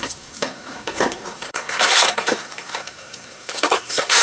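Clear plastic blister packaging being handled: irregular crackles and clicks of stiff plastic, with a quick run of them near the end.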